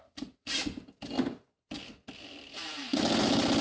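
Cordless drill driving a screw through a metal electrical box into the wall: a few short trigger pulses, then a steady continuous run from about three seconds in.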